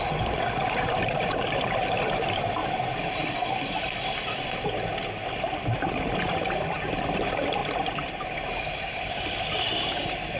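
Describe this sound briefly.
Scuba breathing underwater.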